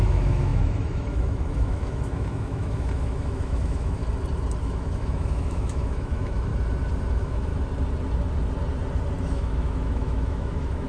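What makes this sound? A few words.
bus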